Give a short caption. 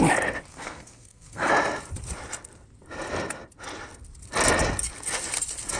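Mountain bike tyres rolling through dry fallen leaves on a forest trail, crunching and rustling in uneven bursts as the bike moves over the ground.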